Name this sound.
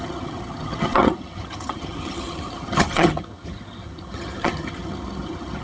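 knock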